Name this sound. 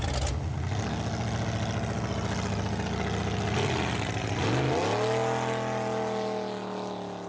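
boat engine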